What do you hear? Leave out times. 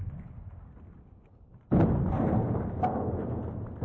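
Wooden baseball bat fitted with a metal spike striking a large plastic water-cooler jug full of water.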